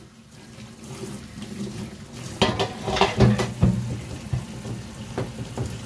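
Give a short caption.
Kitchen tap running steadily into a sink, coming on suddenly.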